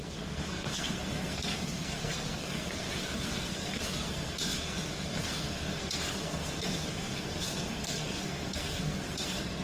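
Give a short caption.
Chicken wings frying in oil in a steel wok, a steady sizzle, with a metal spatula clicking and scraping against the wok as they are stir-fried with bell peppers.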